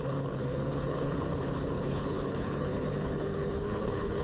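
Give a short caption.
Engine of a stripped-out banger racing car heard from inside its cabin, revving up as it accelerates, holding a steady pitch under load.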